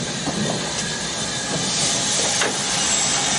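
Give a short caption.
LMS Stanier Black Five 4-6-0 steam locomotive No. 5428 moving slowly past close by, steam hissing, with a few knocks from its motion.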